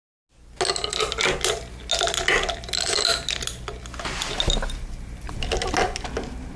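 Ice cubes clinking against a drinking glass as a straw is pushed into iced milk tea and stirred. A quick run of sharp clinks for about three seconds, then a softer stirring rustle, and one more clink about five and a half seconds in.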